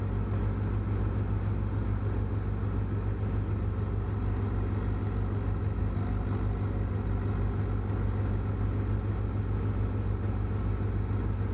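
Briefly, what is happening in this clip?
Swaraj 735 FE tractor's three-cylinder diesel engine running steadily under load, powering a wheat thresher as sheaves are fed into it. A continuous loud, even drone with a fast regular beat.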